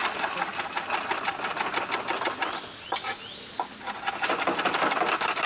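Kitchen knife rapidly chopping parsley on a wooden cutting board: a quick run of blade strokes against the board, a short break a little past halfway with two single louder knocks, then another fast run.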